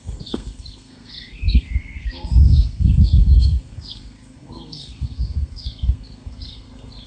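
Songbirds chirping throughout, with dull thuds of a trotting horse's hooves on grass, loudest about two and a half seconds in.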